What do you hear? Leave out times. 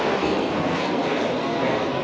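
Boeing 747 jet engines at takeoff thrust, rising to a loud roar with a whine that falls in pitch as the jet climbs away.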